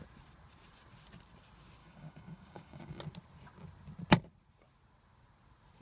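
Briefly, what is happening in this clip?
Plastic retaining clips of a Mercedes C-Class W204 front seat's rear backrest panel snapping loose as the panel is pried with a screwdriver and pulled away.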